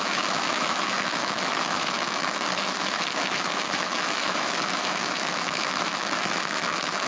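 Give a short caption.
Ground fountain firework burning, giving off a steady, dense hissing crackle that does not let up.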